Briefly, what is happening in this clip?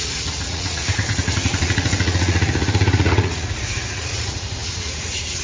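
An engine running steadily with a broad hiss over a low hum.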